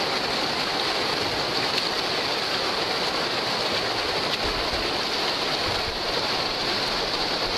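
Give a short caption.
Rushing whitewater of a river rapid: a steady, loud hiss of churning water.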